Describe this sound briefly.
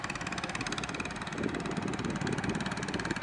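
Small long-tail boat engine running steadily under load, driving the propeller shaft through the water.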